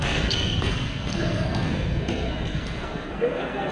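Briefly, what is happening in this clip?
Badminton rackets striking shuttlecocks in a large echoing gym: sharp cracks at irregular intervals from several courts.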